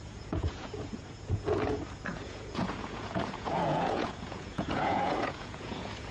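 A few scattered sharp knocks and short scraping sounds, with no chainsaw or motor running.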